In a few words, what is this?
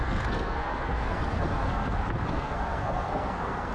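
traffic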